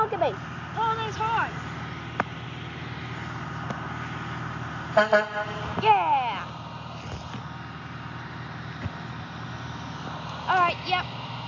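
Garbage truck's diesel engine running steadily at idle. Over it, a high voice calls out in short wordless bursts at the start, around the middle and near the end.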